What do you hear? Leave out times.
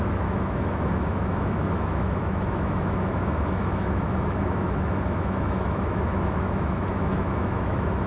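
Steady cabin drone of an Embraer E195 airliner in flight: its twin turbofan engines and the air rushing past the fuselage make an even rushing noise over a low, constant hum.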